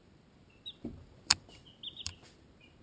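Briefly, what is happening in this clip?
Baby chicks (Barred Rock and Americana) peeping in many short, high cheeps. Among the peeps are sharp taps and knocks as chicks peck at and bump against the camera.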